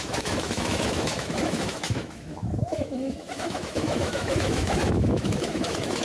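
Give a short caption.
A flock of domestic pigeons cooing together continuously, with short flutters of wings.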